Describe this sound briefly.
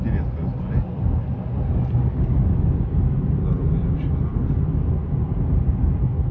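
Inside the cabin of a 2016 Toyota Land Cruiser Prado 150 at highway speed: the 2.8-litre four-cylinder turbo-diesel's steady drone mixed with road and tyre noise.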